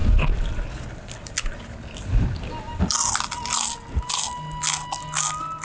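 Crunching bites of crisp kerupuk crackers eaten close to the microphone. A few soft chewing thumps come early on, then a quick run of about six loud crunches in the second half.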